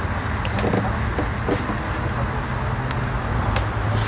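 A hooked crucian carp splashing at the pond surface a few times near the end, over a steady low background rumble like distant road traffic.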